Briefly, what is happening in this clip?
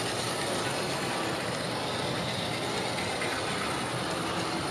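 Electric model train running along the track, a steady mechanical rattle of its motor, gears and wheels on the rails.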